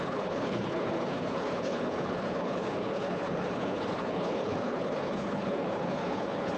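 Automatic bottle filling line running: steady, loud machine noise with a continuous hum and light, irregular clatter of plastic bottles moving along the conveyor.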